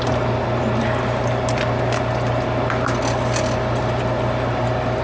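Soft squishing of dumpling dough dropped into chicken broth and pushed under with a spatula, with two sharp clicks of the utensil against the pot about two and a half seconds in, over a steady low hum.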